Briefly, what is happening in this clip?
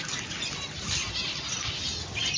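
Caged finches chirping busily.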